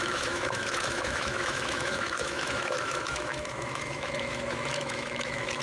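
KitchenAid stand mixer running, its beater churning cream that has just separated into butter and buttermilk. The loose buttermilk splashes and sloshes in the bowl over a steady motor whine that changes pitch a little past halfway.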